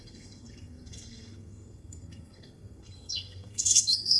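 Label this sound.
tit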